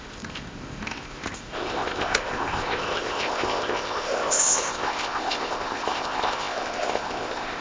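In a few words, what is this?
stream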